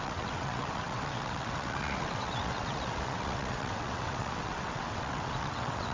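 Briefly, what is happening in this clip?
Steady outdoor background noise with faint, scattered bird chirps.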